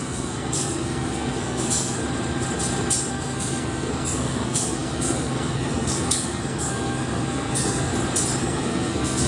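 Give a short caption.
A GE CC 203 diesel-electric locomotive idling steadily at a standstill, its V8 diesel engine giving a low hum.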